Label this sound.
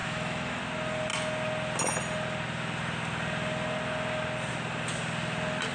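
hand tools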